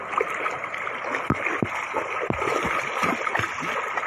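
Shallow surf washing in, with a child splashing in it; a few sharp slaps of water between about one and a half and two and a half seconds in.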